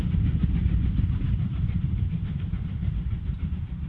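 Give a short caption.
LSWR T9 4-4-0 steam locomotive No. 30120 working a passenger train past at speed.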